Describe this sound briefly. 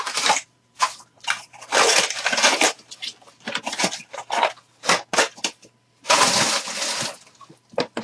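Plastic and foil wrapping being torn open and crinkled in short, irregular bursts with brief pauses between, as trading-card boxes and packs are unwrapped.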